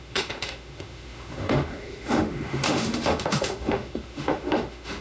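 Hard objects knocking and clattering: one sharp knock a little under two seconds in, then a quick run of clicks and taps.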